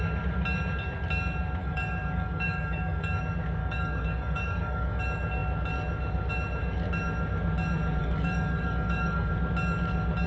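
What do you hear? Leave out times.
Diesel freight locomotive approaching with a steady low engine rumble.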